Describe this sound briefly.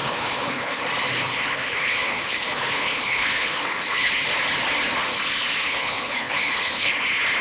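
Loud running noise of an R160 subway car moving through a tunnel: wheels rumbling on the rails with high squealing tones.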